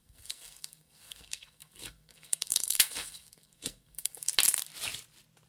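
Hands kneading and squeezing a blue glitter clear slime, giving an uneven run of short, sticky crackles and pops. They are loudest in two stretches, about two and a half and about four and a half seconds in.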